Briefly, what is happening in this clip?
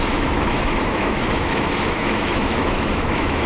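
Steady rushing wind and road noise from a moving bicycle, with a low rumble of wind buffeting the clip-on microphone.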